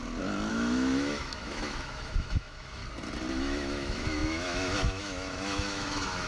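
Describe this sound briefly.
Motocross bike engine heard from a camera on the bike, revving up through each gear and easing off again and again as it is ridden round a dirt track, over a constant rumble of wind and bumps.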